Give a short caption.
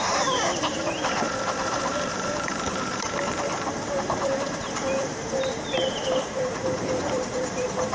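Southern yellow-billed hornbills calling.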